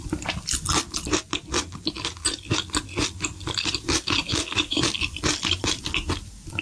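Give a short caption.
Close-miked, crunchy chewing of fried food, a dense run of crackling bites and wet mouth sounds.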